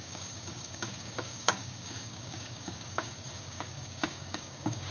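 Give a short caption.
Eggs sizzling in a frying pan while a spatula stirs and scrapes them, with scattered sharp clicks and taps of the spatula against the pan.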